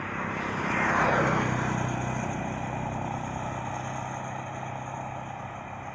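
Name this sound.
vehicle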